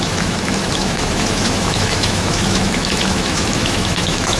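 Quartered boiled potatoes frying in hot oil in a kadhai, a steady sizzle with a dense patter of small pops; the potatoes are about three-quarters fried.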